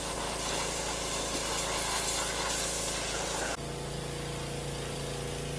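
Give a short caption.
Pressure washer running steadily, its motor humming under the hiss of the high-pressure water jet spraying down farm equipment.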